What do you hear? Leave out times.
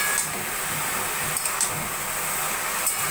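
Metal spatula scraping and knocking against a metal kadai as water lily stems are stir-fried.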